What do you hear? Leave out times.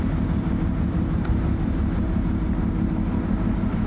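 Docked cruise ship's machinery running.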